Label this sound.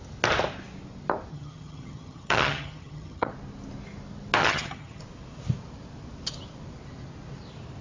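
stone knapping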